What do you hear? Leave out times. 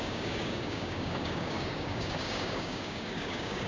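Freight train rolling past close by: a steady rumble and clatter of steel wheels on the rails. Later, several diesel locomotives work past, their engines running under the wheel noise.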